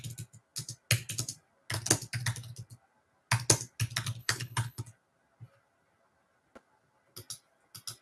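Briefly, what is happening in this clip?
Typing on a computer keyboard.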